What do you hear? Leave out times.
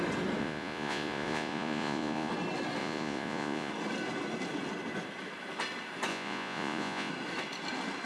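Unpowered DR1A diesel-train trailer cars rolling past on their bogies, with the wheels clicking over rail joints in an irregular clickety-clack.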